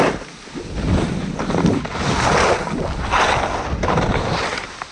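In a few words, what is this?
skis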